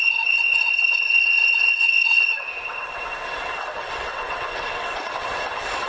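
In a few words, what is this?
diesel locomotive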